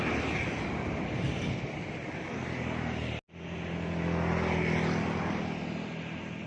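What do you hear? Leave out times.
Road traffic: vehicle engines swelling and fading as they pass by, several times. The sound is chopped into short segments by abrupt cuts.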